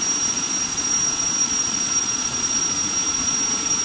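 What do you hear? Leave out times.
Steel-plate induction quenching line running: a steady high-pitched whine over a constant rushing noise and a low hum, with no change in the machinery's sound.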